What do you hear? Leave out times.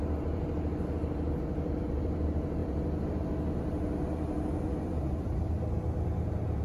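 Inside a bus at motorway speed: steady engine drone with tyre and road rumble.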